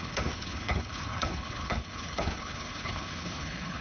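A cleaver chopping meat on a chopping block: sharp strikes about two a second that stop a little past halfway, over a steady engine hum.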